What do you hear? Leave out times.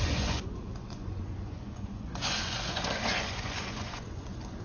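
Egg-soaked bread frying as French toast in a pan, with a steady sizzle that gets louder in a few stretches.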